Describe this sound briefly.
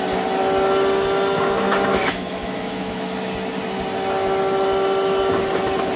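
NutriBullet centrifugal juicer motor spinning up and running steadily while ginger and turmeric root are pressed into it. Its pitch sags and recovers as the load changes, with four sharp knocks as hard pieces catch. It is running on its low speed, which should have been high.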